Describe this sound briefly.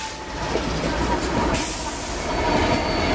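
A light-engine consist of four diesel-electric freight locomotives (GE D9-40CW, GE ES44AC and EMD SD70ACe units) rolling past close by, with no cars behind.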